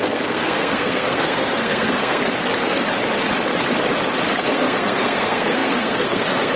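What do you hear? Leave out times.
A small waterfall: water pouring over a low stone ledge and splashing across rocks below, a steady rushing with no breaks.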